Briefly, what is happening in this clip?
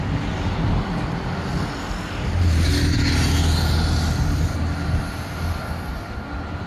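Street traffic on a city road.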